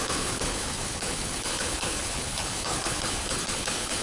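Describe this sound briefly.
Pen tapping on an interactive whiteboard surface during handwriting: a string of quick, irregular ticks, with a few dull low thumps.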